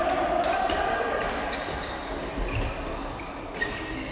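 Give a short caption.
Badminton rally in a large, echoing sports hall: sharp racket hits on the shuttlecock at irregular intervals.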